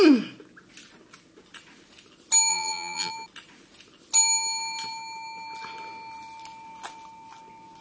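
Chrome dome service bell struck twice, about two seconds apart: the first ring is cut short after about a second, the second rings on and slowly fades.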